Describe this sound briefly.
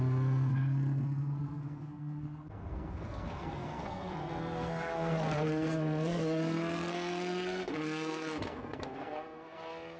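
Rally cars driven flat out on a narrow country road, engines revving high. The engine pitch climbs in steps through gear changes and falls away as each car goes past, several cars in succession.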